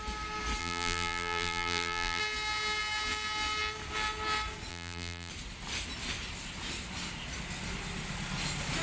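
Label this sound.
train horn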